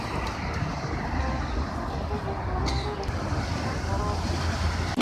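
Steady road traffic noise from a busy multi-lane road. About five seconds in, a brief loud burst is followed by an abrupt cut to silence.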